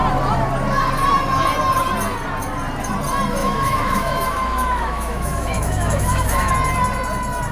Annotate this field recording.
Carnivals parade in Cologne-Nippes with the carnival associations and the schools of the quarter: a parade of floats and marching bands, people lining the streets shouting for "kammelle" (sweets) and "strüssjer" (flowers), that are thrown from the floats.